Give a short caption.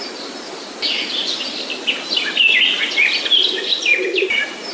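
Birds chirping and singing in a busy chorus of quick, high trills.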